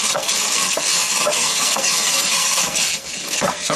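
Hand-cranked drill boring a screw hole into a pine board: a steady rasping of the bit cutting wood, with the gears clicking about two to three times a second.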